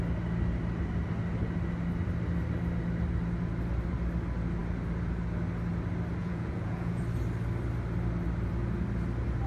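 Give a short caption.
Steady low hum inside a Toronto Rocket subway car standing at a station with its doors open, from the train's ventilation and equipment running.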